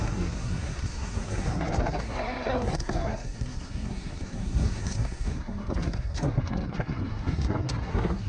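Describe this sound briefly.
Wind buffeting the microphone of a camera on a mountain bike descending a dirt trail, over the steady rumble of the tyres, with occasional sharp knocks and rattles as the bike hits bumps.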